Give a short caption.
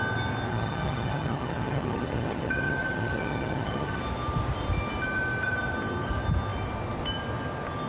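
Large metal tube wind chime ringing in gusty wind.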